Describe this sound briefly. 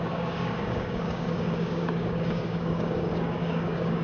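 Bombardier Global 6000's twin Rolls-Royce BR710 turbofans running at low power as the business jet rolls out along the runway after landing: a steady jet hum with a low held tone.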